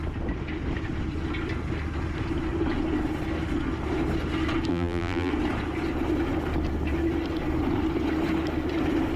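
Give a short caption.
An air seeder drill working a field, with its openers dragging through the soil and the frame, tines and hoses rattling steadily over a low machinery hum.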